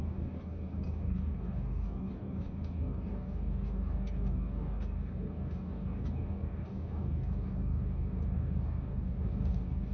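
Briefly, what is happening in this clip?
Steady low rumble of a car on the road heard from inside the cabin, swelling and easing slightly as the speed changes.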